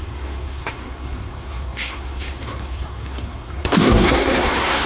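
A large splash into a swimming pool about four seconds in, with the water churning for a second or so, after a low steady rumble.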